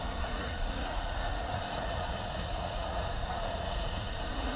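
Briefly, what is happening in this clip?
Dirt bike engine running while riding, over a strong, steady low rumble.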